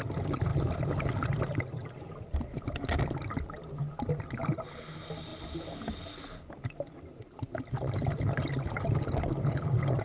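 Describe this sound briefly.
Scuba diver's breathing through a regulator, heard underwater.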